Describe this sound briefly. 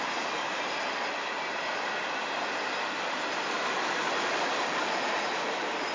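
Freight cars of a long Florida East Coast Railway train rolling past: steady noise of steel wheels on the rails, slowly getting a little louder.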